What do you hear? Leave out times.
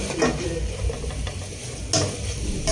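Beef sizzling as it fries in a nonstick pan, stirred with a spatula: a steady hiss broken by irregular scrapes and knocks of the spatula against the pan.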